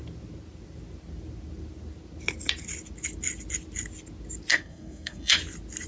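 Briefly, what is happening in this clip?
Sharp plastic clicks from small doll-shaped plastic glitter bottles and their caps being handled.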